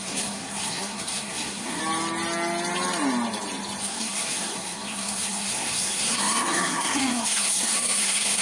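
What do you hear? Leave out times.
Water running from a garden hose and splashing onto a motorcycle and the wet paving, over a steady electric water-pump hum.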